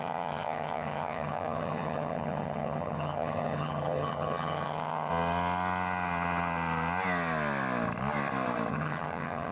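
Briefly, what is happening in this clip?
Stihl MS 070 two-stroke chainsaw running under load, ripping a gmelina log lengthwise into planks. The engine pitch sags and recovers several times as the chain bites into the wood.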